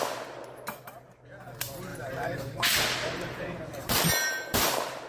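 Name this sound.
gunshots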